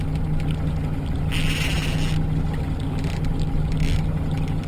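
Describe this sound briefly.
A 115 hp outboard motor running steadily at low speed, a constant low hum, with water churning and splashing at the stern.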